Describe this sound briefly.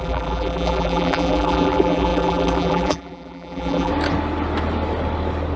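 Armored military vehicle's engine running steadily, with scattered sharp cracks of gunfire.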